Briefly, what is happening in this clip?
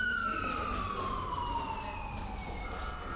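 Emergency vehicle siren wailing.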